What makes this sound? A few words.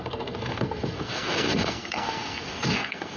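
trolling motor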